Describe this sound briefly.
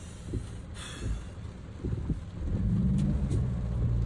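Skoda Octavia II driving slowly along a muddy dirt track in the rain, heard from inside the cabin.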